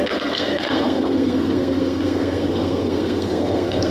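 Steady low mechanical hum in a kitchen, with a few light clicks and rattles in the first second as a milk packet is pulled from a refrigerator door shelf among plastic bottles.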